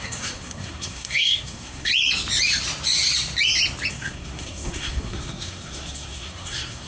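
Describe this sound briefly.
A few cockatiels giving short chirps and squawks now and then.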